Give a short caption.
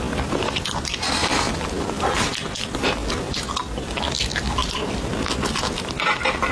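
Close-miked eating sounds of a person biting and chewing chocolate cake: many small irregular clicks and crunches.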